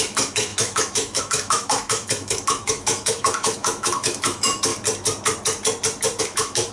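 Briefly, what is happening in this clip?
Raw eggs and milk being beaten by hand in a ceramic bowl with a metal utensil.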